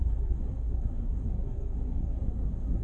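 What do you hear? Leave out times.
Steady low rumble heard inside a car's cabin, with the car's engine idling and car-wash equipment running.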